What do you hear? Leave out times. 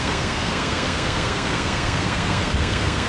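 Steady rushing hiss of falling water from the indoor river's small waterfalls, over an uneven low rumble.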